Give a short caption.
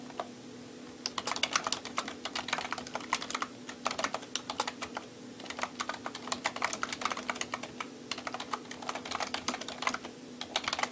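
Typing on a computer keyboard: quick runs of key clicks in bursts.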